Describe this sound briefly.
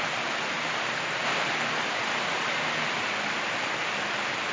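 Waterfall in tropical forest pouring onto rocks close by: a steady rush of falling water that doesn't change.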